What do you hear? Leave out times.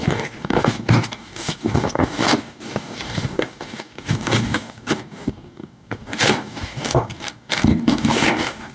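Unpacking a taped cardboard shipping box: packing tape ripping, cardboard flaps being opened, and plastic air-pillow packing crinkling as the contents are handled, a run of irregular rips, scrapes and crackles.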